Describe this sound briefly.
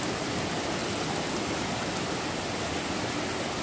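Stream water rushing steadily.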